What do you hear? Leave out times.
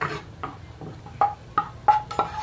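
Metal slotted spoon clinking and scraping against a frying pan and dish as fried onions are lifted out of the oil.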